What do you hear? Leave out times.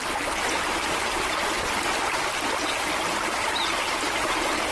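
Water of a stream running and trickling, a steady, unbroken rush without deep rumble. A few faint, brief high-pitched sounds are scattered through it.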